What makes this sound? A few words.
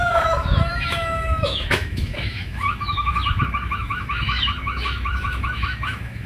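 rooster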